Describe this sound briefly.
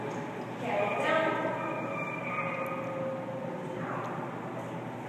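A person's voice speaking briefly at a few moments, over a steady room hum.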